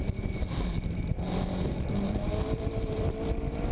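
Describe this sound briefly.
Locost Lotus Seven replica's engine heard from the open cockpit, accelerating hard on track.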